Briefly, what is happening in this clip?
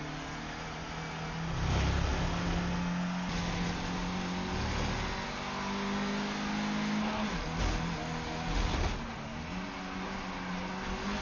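BMW 318ti Cup race car's four-cylinder engine heard from inside the stripped cabin, pulling hard through the gears.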